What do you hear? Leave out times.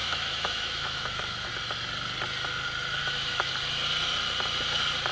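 Polaris Sportsman ATV engine running at low, slightly varying revs as the quad crawls over slickrock, with a steady whine over the engine note and scattered small clicks and knocks.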